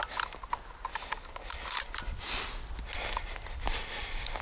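Footsteps crunching over dry desert ground and brittle brush, an irregular run of sharp crackles and scrapes, the loudest about two seconds in.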